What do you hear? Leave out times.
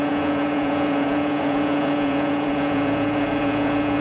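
Mill-drill running, its cutter machining the side of an aluminium workpiece: a loud, steady machine whine made of several held tones.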